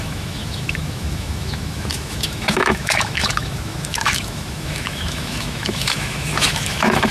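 Hands sloshing and squishing through shallow muddy water while fishing by hand, with bursts of sharper splashes about three seconds in and again near the end.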